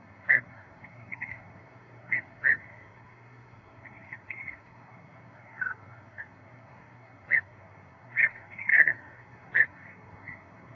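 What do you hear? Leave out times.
European bee-eaters calling.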